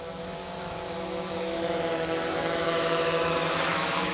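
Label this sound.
drone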